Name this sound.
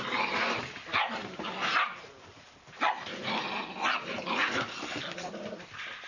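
puppy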